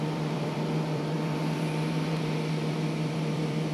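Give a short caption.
Steady machine drone: a loud, unchanging low hum with fainter higher tones over a haze of noise.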